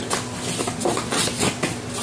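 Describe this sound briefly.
A deck of tarot cards being shuffled by hand.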